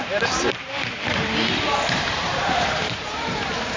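Sharp, scattered knocks of a soccer ball being kicked and feet on a hardwood gym floor, echoing in the gym under faint shouts from the players.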